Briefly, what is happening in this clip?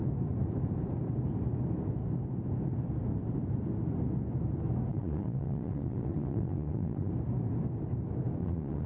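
Steady low cabin noise of a Lufthansa Airbus airliner on approach with its flaps extended, engine and airflow noise heard from inside the passenger cabin.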